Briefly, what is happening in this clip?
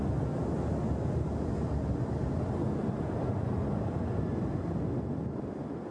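Steady rumbling ambience on the car deck of the ferry M/V Hyak.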